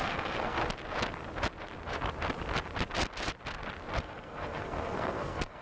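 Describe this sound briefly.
Heavy wind buffeting the microphone of a moving boat, with the steady low running of the boat's motor and rushing water underneath.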